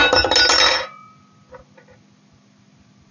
Cutlery Fork Knife Spoon Metal Dropped On Floor Pack
Cut, Ding, Scrape, Fantasy, Drop, Blacksmith, Armour, Rip, Metal, Draw, Swords, Sharpen, Knight, Blade, Medieval, Twang, Sharpening, Weapon, Slash, Floor, Chopping, Stab, Hit, Knife, Kitchen, Cutlery, Fight, Sword, Knives, Swordsman